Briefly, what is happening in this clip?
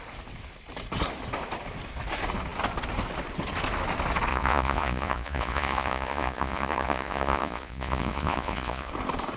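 Downhill mountain bike ridden fast over rough trail: a steady rush of tyres on dirt and rock, with many sharp knocks and rattles from the chain and frame.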